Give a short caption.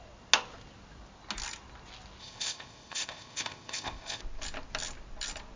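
Socket ratchet clicking as it works a 13 mm bolt on the thermostat housing.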